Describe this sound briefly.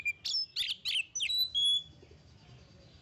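Oriental magpie-robin singing: loud, rapid runs of sharp whistled and harsh notes.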